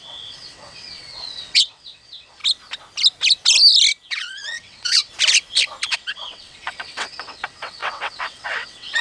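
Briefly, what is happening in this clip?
Javan myna singing: fast runs of sharp chattering and clicking notes mixed with short whistles, in bursts with brief pauses.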